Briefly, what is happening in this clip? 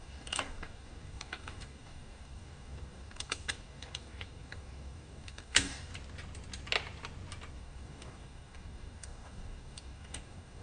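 Irregular light metallic clicks and clinks of a steel timing chain being handled and fitted over the sprockets and guides of a Ford 4.6 2-valve V8.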